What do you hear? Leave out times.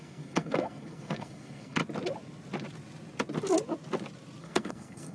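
Vehicle cabin noise while driving slowly over a snow-covered track: a steady low engine and road hum.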